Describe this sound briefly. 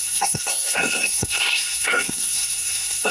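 Sliced onion sizzling in hot oil in a black wok, with a metal spatula scraping and clinking against the wok as the onion is stirred and tossed.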